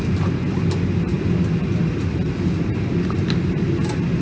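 Steady low rumble of an airliner cabin, inside a Boeing 737-800 parked before pushback, with a few faint clicks.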